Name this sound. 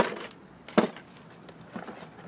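hand tools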